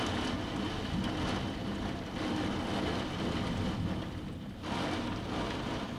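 Heavy rain pelting a window pane during a thunderstorm, the hiss swelling and easing in waves.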